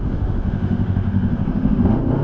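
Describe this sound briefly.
Kawasaki Ninja 400 parallel-twin through a Yoshimura R11 full-system exhaust, riding in traffic.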